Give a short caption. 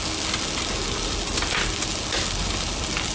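Frozen takoyaki sizzling faintly in a hot sandwich cooker pan, with scattered small crackles and clicks.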